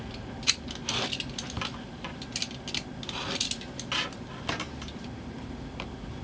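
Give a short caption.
Snap-off utility knife cutting and trimming a leather strap on a cutting mat: irregular clusters of short, sharp clicks and scrapes as the blade cuts through the leather and meets the mat and ruler.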